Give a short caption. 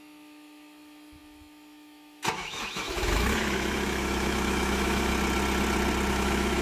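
A steady electrical hum.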